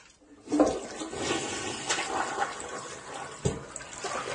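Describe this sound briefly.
Toilet flushing.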